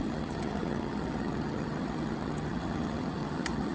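Steady whir of room ventilation such as a fan or air conditioner, with a few faint ticks, the clearest near the end.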